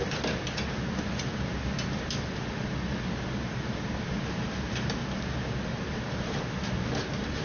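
Scattered small metallic clicks and scrapes as a power supply's mounting screws are fitted by hand into the steel back panel of a desktop computer case, over a steady low hum.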